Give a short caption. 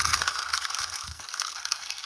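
Plastic toy wheel loader pushed by hand over dry, gritty dirt.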